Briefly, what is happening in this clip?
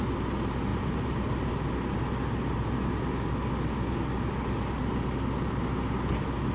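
Fire engine's diesel engine running steadily at close range, a loud, even low rumble.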